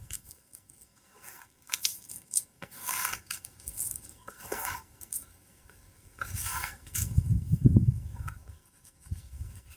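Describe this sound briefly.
Dry cow manure mixed with wood ash being scooped by hand from a plastic basin and flung onto dry soil.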